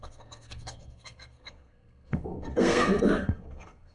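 A person coughs about two and a half seconds in, a short harsh burst that is the loudest sound here. Before it come faint light taps of a stylus on a tablet screen.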